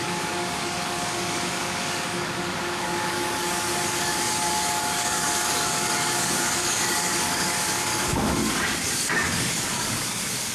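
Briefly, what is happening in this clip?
Electric overhead crane hoist running with a steady hum and a few held tones while it lowers a heavy welding positioner on chains.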